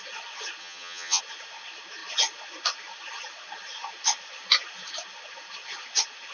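Short, irregular squishing and scraping sounds of fingers pressing and smearing soft clay on the neck of a coil-built pot, about one or two a second.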